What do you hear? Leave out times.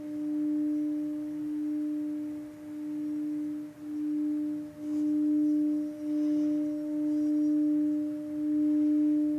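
Singing bowl holding one steady low tone with a fainter higher overtone, sustained without fading.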